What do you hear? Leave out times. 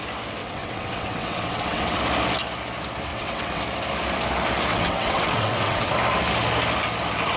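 Diesel tractor engine running steadily under load while its rear-mounted soil grinder churns through earth and turf, a continuous mechanical clatter over the engine hum. Several sharp knocks stand out along the way, as hard bits strike the grinder.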